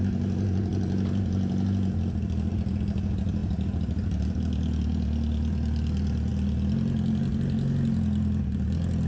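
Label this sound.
motorcycle engine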